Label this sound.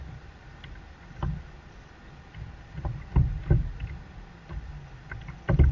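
kayak hull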